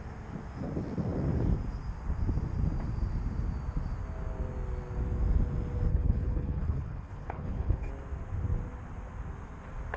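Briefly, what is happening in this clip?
Electric ducted-fan model jet in flight.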